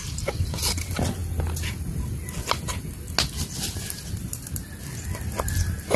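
Small kitchen knife cutting and trimming young (unripe) jackfruit on a wooden chopping board: a run of crisp cutting clicks and light taps, with two sharper knocks about two and a half and three seconds in.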